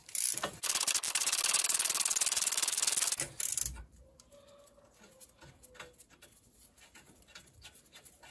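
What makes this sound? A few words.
ratchet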